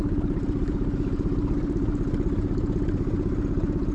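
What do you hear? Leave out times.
Small outboard motor running steadily at low speed, with an even, unchanging drone.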